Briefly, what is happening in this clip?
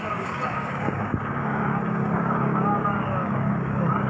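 Diesel coach bus engine running close by.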